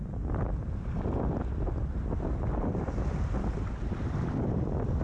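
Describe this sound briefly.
Strong wind buffeting the camera microphone in low, gusting rumbles, over small waves washing along the shoreline, with a few louder hissing surges of water.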